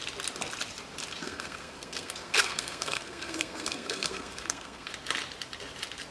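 A small plastic parts bag holding new drain-plug sealing rings crinkling as it is handled, with scattered light clicks; sharper clicks about two seconds in and again about five seconds in.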